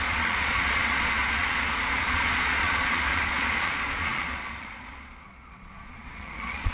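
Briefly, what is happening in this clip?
Riding noise from a Suzuki V-Strom 650 dual-sport motorcycle on a dirt road: steady wind rush over a helmet-mounted microphone, with engine and tyre noise underneath.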